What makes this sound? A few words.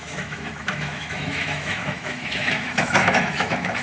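excavator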